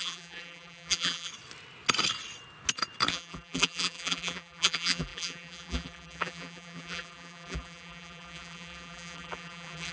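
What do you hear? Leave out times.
A small hand hoe-and-fork digging tool chopping and scraping into stony, sandy soil, its metal blade clinking on pebbles and rock fragments.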